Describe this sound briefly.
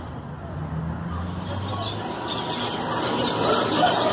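Low traffic rumble with faint bird chirps.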